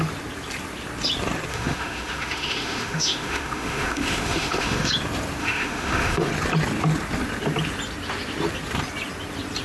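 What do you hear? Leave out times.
A European goldfinch feeding at a bowl of sunflower seeds: small clicks and knocks as seeds and husks are picked and cracked.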